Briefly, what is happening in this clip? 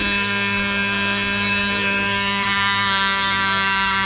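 Electric toothbrush running with its head pressed against a plate: a steady, even-pitched buzz, with fainter higher tones coming and going.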